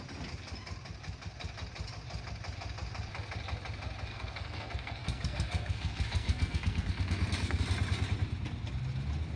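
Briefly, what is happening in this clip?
Three-wheeled tractor dump truck's single-cylinder diesel engine running with a fast, even chugging beat.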